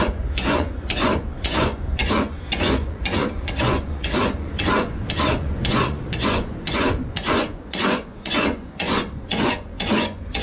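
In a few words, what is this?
hand file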